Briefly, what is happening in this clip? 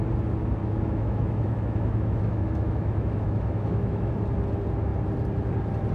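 Semi-truck engine and road noise heard from inside the cab at highway speed: a steady low drone, with faint tones that slowly fall in pitch.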